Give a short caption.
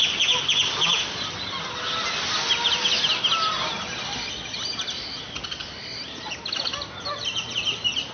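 Many birds calling and chirping at once.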